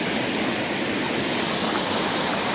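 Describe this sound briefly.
Fast-flowing creek water rushing over rocks, a steady even rush.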